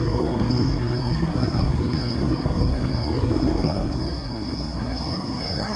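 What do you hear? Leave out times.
Boeing 767-300ER jet airliner flying overhead.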